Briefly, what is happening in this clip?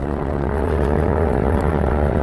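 Piaggio motor scooter engine running under way, with a steady drone throughout.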